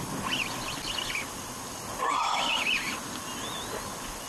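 Steady wind and sea noise around a small inflatable boat, broken by a few short high-pitched sounds, the loudest about two seconds in.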